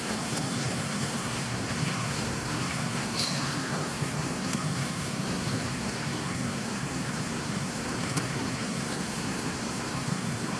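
Steady low background hiss, with a few faint short clicks.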